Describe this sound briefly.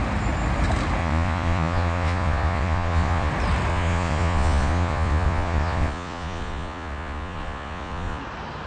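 Steady low road-traffic or vehicle noise, broken by abrupt edits.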